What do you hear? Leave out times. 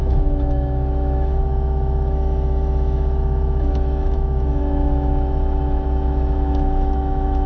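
Heavy land-clearing machine's diesel engine running steadily at a constant speed, a deep drone with steady whining tones over it.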